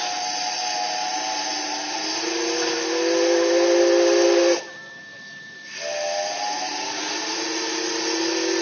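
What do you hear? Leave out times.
Steam locomotive whistle blowing several notes at once over a loud hiss of steam.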